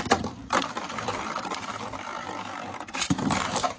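A Beyblade spinning on a plastic stadium floor with a steady whirring hiss, after a few sharp clicks in the first second. About three seconds in, a second Beyblade is launched into the stadium with a sudden, louder burst of whirring.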